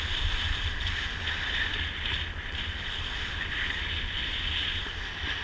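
Steady hiss of sliding at speed over groomed snow, with wind buffeting the action camera's microphone as a low, fluttering rumble.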